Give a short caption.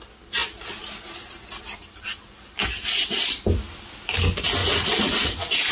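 A piece of cardboard pressed and dragged through wet paint on heavy watercolor paper over a wooden board: scattered soft taps and rubs.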